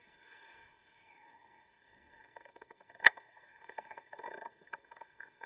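A single sharp click a little over two and a half seconds in, then a run of faint, irregular ticks and rattles: a baitcasting reel being engaged and cranked on the retrieve.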